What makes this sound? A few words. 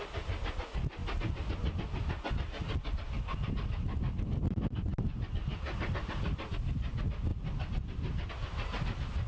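steam locomotive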